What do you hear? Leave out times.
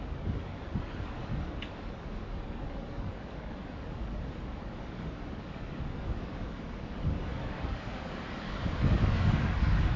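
Street traffic ambience: cars driving past and moving through a junction.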